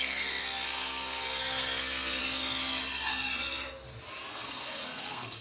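Automatic-feed CNC wood lathe turning a square wooden blank into a round spindle: a loud, rough cutting noise over a steady motor hum. About three and a half seconds in, the cutting drops away as the pass ends, leaving the quieter machine running.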